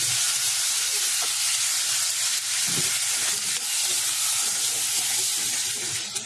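Whole shrimp sizzling in melted butter with garlic and onion in a pot, a steady frying hiss that dies down about six seconds in.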